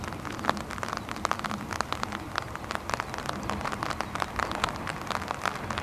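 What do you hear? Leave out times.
Rain falling, with many separate drops striking a nearby surface.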